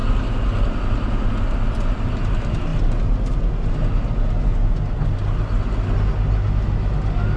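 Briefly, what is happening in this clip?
John Deere 7530 tractor's six-cylinder diesel running, heard from inside the cab.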